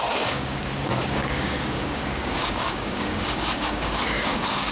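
Acrylic fiberfill being handled and pushed into a crocheted amigurumi body: a short rustle at the start, a click about a second in, then faint, scattered rustling.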